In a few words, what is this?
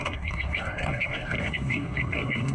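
chick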